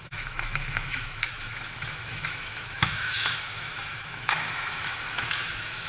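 Ice hockey play close to the goal: skate blades scraping on the ice and sharp clacks of sticks and puck, the loudest about three seconds in followed by a short skate scrape, with another clack about four and a half seconds in, over a steady low hum.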